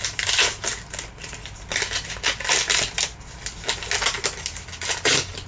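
Trading cards and their packaging being handled: papery rustling and crinkling in quick, scattered bursts that stop about five seconds in.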